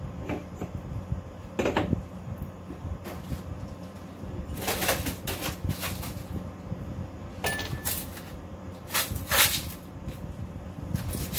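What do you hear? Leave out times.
Ice cubes being cracked loose from a plastic ice cube tray and clinking, in two runs of rapid clicks, with a few scattered knocks of dishes being handled before them.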